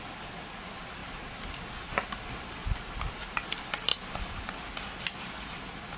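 A steel spoon stirring a thick glue-and-baking-soda slime mixture in a stainless steel bowl, clinking and scraping against the bowl in irregular ticks that start about one and a half seconds in.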